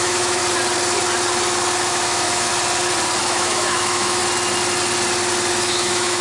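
Machinery running steadily: a constant mid-pitched hum over an even hiss.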